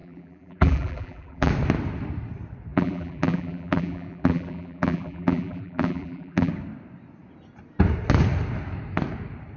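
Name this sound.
fireworks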